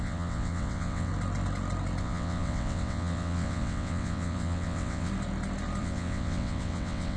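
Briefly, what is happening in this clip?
A chainsaw running as it cuts a section off a cedar log.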